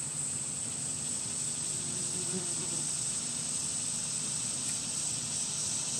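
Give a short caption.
Outdoor ambience: a continuous high-pitched insect trill over a low steady hum.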